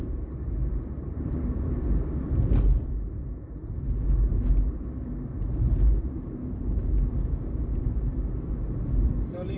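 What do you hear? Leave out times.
Car cabin noise while driving in city traffic: a steady low rumble of engine and tyres on the road, rising and falling with the car's speed, with a few light knocks.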